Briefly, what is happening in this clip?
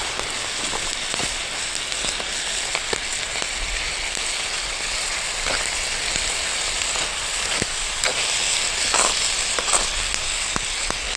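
Moose meat, onions and potatoes frying in a pan: a steady sizzle with scattered sharp pops and spatters.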